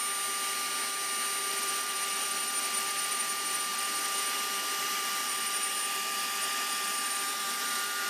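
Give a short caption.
A motor running steadily: an even rushing, whirring noise with several faint steady whining tones over it.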